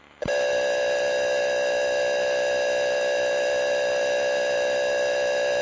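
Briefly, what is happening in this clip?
Emergency Alert System header.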